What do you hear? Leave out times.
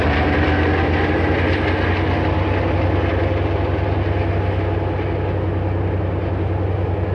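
CSX diesel-electric locomotives running at the head of a coal train, a steady engine drone throughout.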